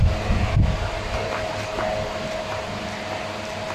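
Steady background hum and hiss with one thin steady tone, like a fan running. A low thump comes just under a second in, as the cardboard pistol is handled, with a few faint ticks after it.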